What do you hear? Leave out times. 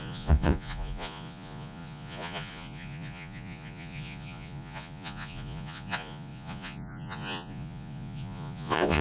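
Metal workshop handling: multi-grip pliers and a twisted-wire hook hanger clinking and clattering against a wooden lure body and the bench as the hanger is screwed in. It comes in a few short bursts of clicks and knocks.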